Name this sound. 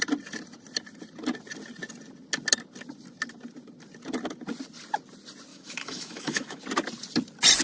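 cordless drill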